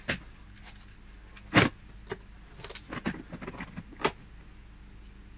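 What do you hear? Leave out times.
Plastic knocks, clicks and rustling as a ribbed air intake hose is handled and pushed into place in a car's engine bay.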